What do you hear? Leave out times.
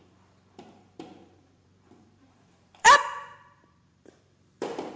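A toddler's short vocal sounds.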